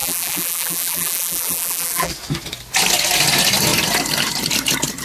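Tap water running into an aluminium pan of goat liver pieces as hands rub them, rinsing off turmeric. The flow stops about one and a half seconds in, then the yellow water is poured off the pan, splashing into a stainless steel sink.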